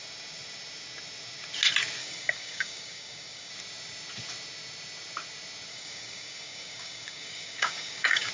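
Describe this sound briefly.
Pages of a paper passport booklet being turned and handled.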